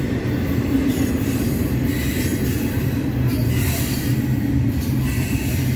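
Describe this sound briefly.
Double-stack intermodal freight train's well cars rolling past: a steady low rumble of steel wheels on rail, with intermittent high-pitched wheel squeals coming and going.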